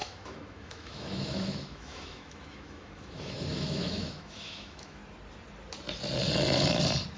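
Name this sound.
snoring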